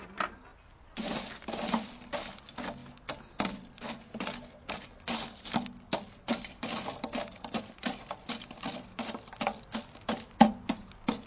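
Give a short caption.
Burnt-down charcoal embers in a metal mangal grill being raked and spread with a metal tool.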